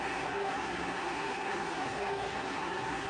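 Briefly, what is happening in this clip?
Steady machinery drone on an aircraft carrier flight deck.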